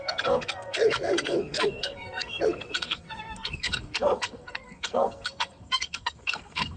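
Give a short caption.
A free-ranging flock of chickens and guineafowl calling: irregular clucking mixed with many short, sharp calls in quick succession.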